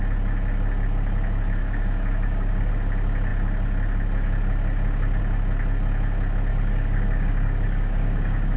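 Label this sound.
hum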